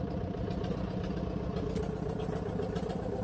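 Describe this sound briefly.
Ford Major tractor engine running steadily, heard from the driver's seat as the tractor creeps downhill in a low gear.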